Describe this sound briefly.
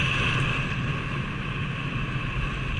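Rushing wind on an action camera's microphone and skis scraping over hard-packed snow during a fast downhill run.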